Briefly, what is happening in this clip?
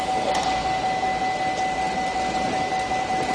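Busy city traffic at a bus and tram intersection: buses running and passing. A steady high-pitched tone runs throughout, with a few brief clicks.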